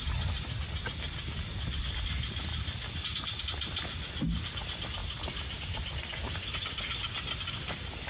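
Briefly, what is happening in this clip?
Night outdoor ambience: a steady insect chirr over a low rumble.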